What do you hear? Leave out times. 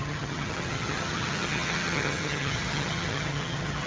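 Street traffic.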